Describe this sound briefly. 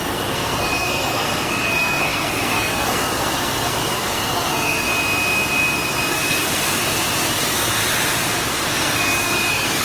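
Steady hum and hiss of running factory machinery, with a faint high whine that comes and goes.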